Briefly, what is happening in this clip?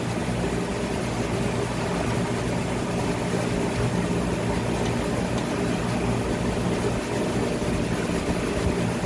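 Steady hum of a large electric fan running.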